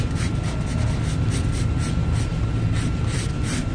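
Wooden pencil drawing on brown cardboard: faint, irregular scratchy strokes of the lead as it traces a curved outline.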